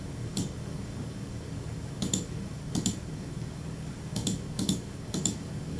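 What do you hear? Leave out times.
Clicking at a computer while the transceiver is tuned from the PC software.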